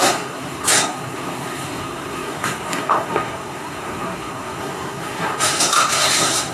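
Bar tools and ice clinking in a copper mug: a few separate clinks and knocks, then a quick run of clinking near the end.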